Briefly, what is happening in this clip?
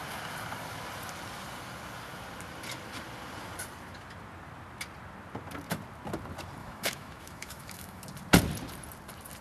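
Car doors being worked: a few light clicks and knocks.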